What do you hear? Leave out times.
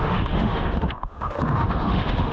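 Rushing, gurgling river water close to the microphone, dropping out sharply for a moment several times.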